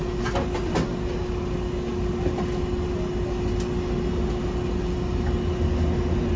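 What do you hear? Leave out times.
Hankai Tramway type 701 streetcar heard from inside the car: a steady hum holding one pitch over a low rumble.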